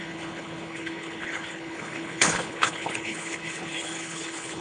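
Two sharp metal clacks about two and a half seconds in, a fraction of a second apart, from hand tools being handled on a workbench, over a steady background hum.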